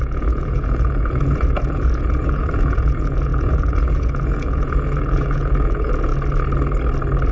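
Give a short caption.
Steady, loud wind rumble on the microphone of a GoPro Hero3 riding on a moving bicycle, with the hiss of rolling along the road.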